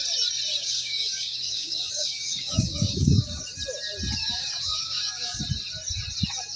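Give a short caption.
A steady, dense, high-pitched chorus of outdoor chirping that does not let up. Several short, low, muffled thuds are scattered through it.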